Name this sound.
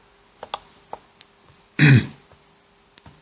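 voice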